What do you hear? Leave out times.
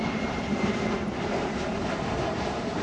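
Jet airliner's engines passing low overhead on landing approach: a steady loud rumble.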